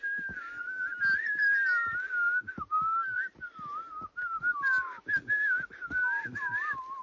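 A person whistling a wavering tune while walking, with faint footfalls beneath it. Near the end the whistling gives way to a loud, held voice note about a second long.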